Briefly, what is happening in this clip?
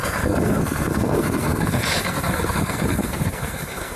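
Swaraj 724 tractor's two-cylinder diesel engine running under load in first gear while it pulls a disc harrow, with a fast, even firing rhythm.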